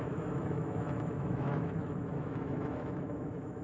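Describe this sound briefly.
Jet engines of a six-ship formation of twin-engine Sukhoi Flanker-type fighters flying past, a loud steady roar.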